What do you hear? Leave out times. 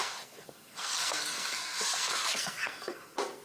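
Scattered small clicks and knocks.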